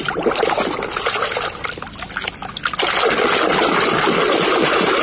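Muddy water splashing and sloshing in a basin as a plastic toy truck is swished through it by hand to wash off the mud. The splashing grows louder about two and a half seconds in.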